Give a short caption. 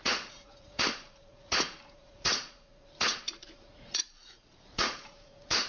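Hand hammer forging a red-hot 52100 bearing-steel blade on a steel anvil block.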